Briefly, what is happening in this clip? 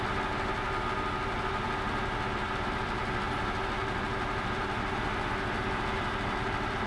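Metal lathe running at steady speed while a turning tool cuts a small steel pin, with a steady motor and gear whine.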